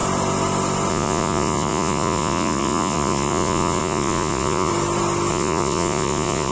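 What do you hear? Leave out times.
A vehicle engine running under load as it drives, heard from the driver's seat.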